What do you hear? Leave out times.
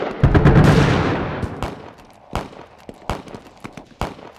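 Rapid bursts of gunfire, many sharp cracks in quick runs.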